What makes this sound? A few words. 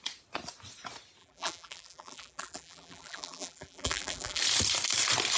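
card pack wrapper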